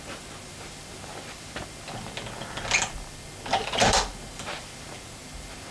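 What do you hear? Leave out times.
Leather shoes shifting on carpet: faint shuffles and small clicks.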